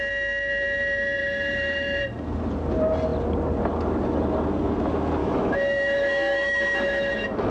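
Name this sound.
train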